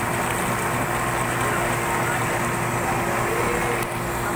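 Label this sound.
ambient noise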